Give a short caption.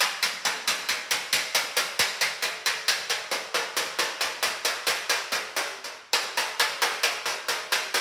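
Slap file slapping the dented panel of a car fender with a dolly held behind it.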